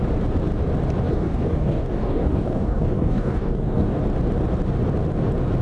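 Steady road and engine noise heard inside the cabin of a Scion tC driving at freeway speed.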